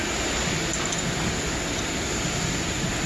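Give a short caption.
Steady, even rushing background noise of a large workshop, with a few faint light metal clicks as the bolts of a camshaft retainer plate are threaded in by hand on an engine block.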